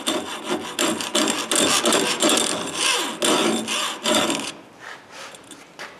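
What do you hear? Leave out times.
Hand file rasping on the steel tip of a broken screwdriver held in a vise, reshaping the tip.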